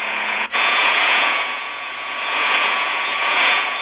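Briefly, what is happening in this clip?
Shortwave hiss and static from a Tecsun PL-310ET DSP receiver's speaker while it is tuned across the 40 m ham band.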